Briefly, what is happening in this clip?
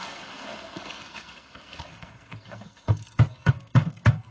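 Soaked grain and water poured out of one plastic bucket into another.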